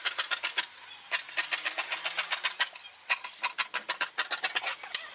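Tailor's shears cutting through folded cloth: a rapid, uneven run of crisp snips as the blades close again and again.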